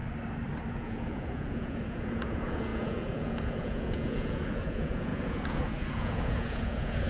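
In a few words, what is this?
airplane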